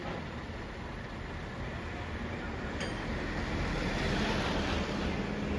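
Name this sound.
truck engine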